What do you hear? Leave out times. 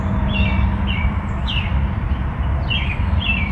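Small birds chirping in quick clusters of short, high notes throughout, over a steady low rumble.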